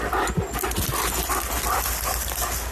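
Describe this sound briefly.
German shepherd dog panting, with scattered crackles of dry twigs and pine needles underfoot.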